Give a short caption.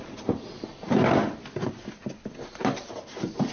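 A plastic wheel arch liner being flexed and worked loose by hand, giving irregular rubbing, scraping and clicks.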